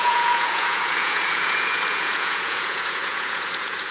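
Audience applauding, a steady clapping that slowly eases off toward the end.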